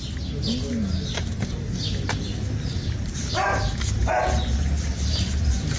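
A dog barking twice in quick succession over a steady low background hum.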